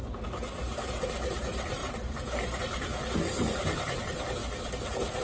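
Garlic cloves being grated on a grater: a faint, steady scraping.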